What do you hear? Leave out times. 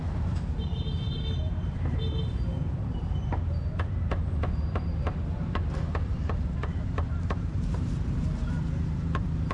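Meat cleaver chopping roast pork on a thick round wooden chopping block.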